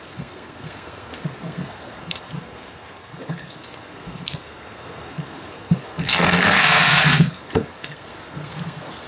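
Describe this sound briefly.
Packing tape being pulled off a handheld tape-gun dispenser onto a cardboard box.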